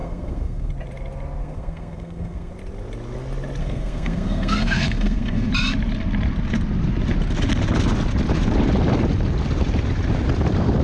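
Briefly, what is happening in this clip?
Aerotow tug's engine running.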